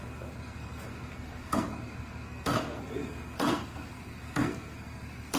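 Five hammer blows, about one a second, each with a short ring, on the wrench bar set in the threaded cap of an oilfield pump. The blows drive the cap tight and seat it.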